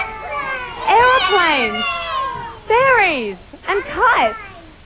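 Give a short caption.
Several young children calling out answers at once in high voices, their overlapping calls swooping up and down in pitch.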